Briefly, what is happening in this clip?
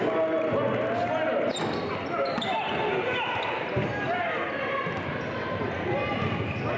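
Live court sound of a basketball game in a large, echoing gym: the ball bouncing on the hardwood among players' and spectators' voices and shouts.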